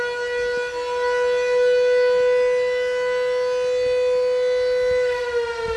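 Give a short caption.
Electromechanical fire siren at full pitch, holding a steady wail.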